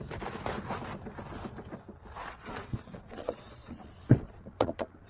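Irregular scraping and knocking from work on a 7½-inch gauge railroad flatcar being coupled up, with two sharp clanks about four and four and a half seconds in.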